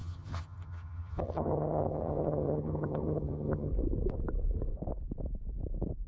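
Muffled underwater rumbling and sloshing picked up by a camera pushed below a pond's surface, with many small knocks and clicks from the camera housing being handled. It gets louder about a second in as the camera goes under.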